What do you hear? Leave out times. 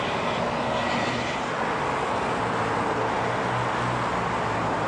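Twin-engine business jet on final approach, its rear-mounted turbofans making a steady rushing noise.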